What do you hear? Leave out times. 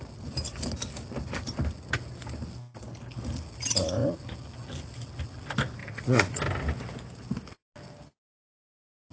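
A bunch of keys jangling, with a key clicking and scraping at a door lock as it is fumbled into the keyhole.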